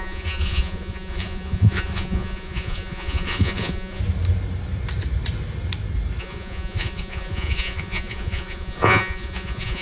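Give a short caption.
Steel tool parts and a wrench clinking and knocking as Baker's countershaft splitter tool is bolted together on the bench: scattered light ticks with a few sharp metal knocks, two of which ring briefly.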